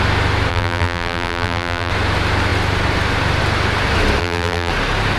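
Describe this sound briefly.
2019 BMW M135i's turbocharged 2.0-litre four-cylinder running at low revs with a steady low hum as the car moves slowly toward the camera, growing louder as it comes closer, over a steady background hiss.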